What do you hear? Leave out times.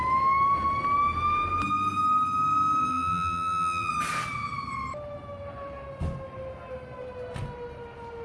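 Fire engine siren wailing.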